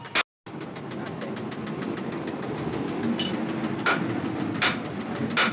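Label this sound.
forging hammer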